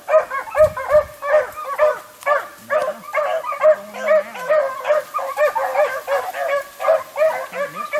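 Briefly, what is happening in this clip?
A pack of beagles baying while running a rabbit track, several voices overlapping in quick, repeated calls without a break. Steady pack baying like this means the hounds are on the rabbit's scent.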